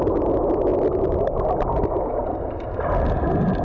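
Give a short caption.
Muffled underwater noise picked up by a submerged camera: water gurgling and rushing over the microphone with a low rumble.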